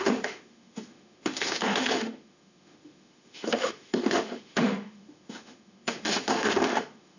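Plastic cable-grommet lid rattling and clattering against a wooden desk top as a cat paws at it, in short bursts every second or two.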